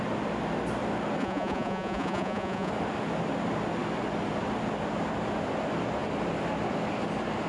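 Adtranz M4 subway train standing at an underground platform with its doors open, its onboard equipment giving a steady hum and rushing noise.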